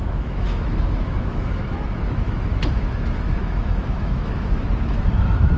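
Steady low rumble of vehicles, with a single sharp click about two and a half seconds in.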